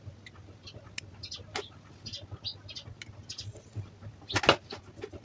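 Small screwdriver clicking and scraping against the head of an LED torch during reassembly. Faint scattered ticks come first, then a quick run of sharper clicks in the last second or so.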